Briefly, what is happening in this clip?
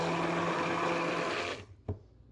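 Handheld stick blender running steadily, with a hum that holds one pitch.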